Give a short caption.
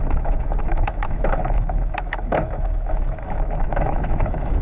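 Bicycle rolling along a gravel track: tyres crunching over loose stones and the bike rattling as it jolts over bumps.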